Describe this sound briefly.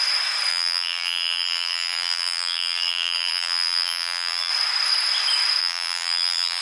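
Night insect chorus of tropical crickets: one steady, high, unbroken trill.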